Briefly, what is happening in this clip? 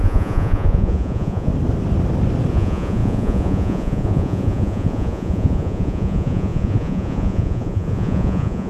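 Wind rushing over the microphone of a camera carried by a moving skier, mixed with the steady hiss and scrape of skis sliding on packed, groomed snow. The noise swells and eases a few times as the turns go.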